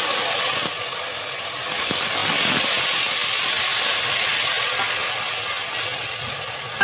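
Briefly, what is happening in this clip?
Marinated mutton sizzling as it lands in a hot steel pot and is stirred with a spatula, with a few knocks of the spatula against the pot. The sizzle starts abruptly, holds steady.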